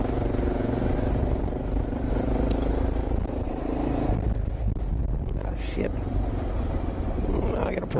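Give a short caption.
Honda motorcycle engine running under way, its pitch rising and falling as it is throttled up and eased off a few times in traffic.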